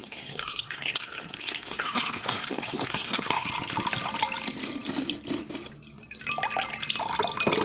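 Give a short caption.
Frozen plastic water bottle squeezed and peeled off its block of ice: dense crinkling and crackling of the plastic and ice, with meltwater dripping and trickling.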